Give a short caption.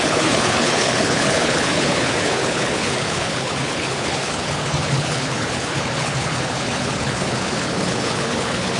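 Several early-1950s Lionel O-gauge trains running at once.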